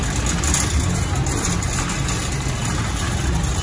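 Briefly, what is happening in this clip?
Shopping cart wheels rolling over a concrete floor, giving a steady low rumble, under the general hum of a large warehouse store.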